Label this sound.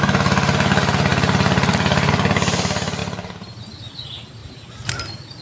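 engine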